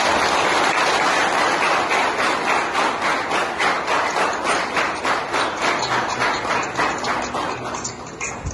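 A group of people applauding. It starts suddenly and slowly fades over about nine seconds.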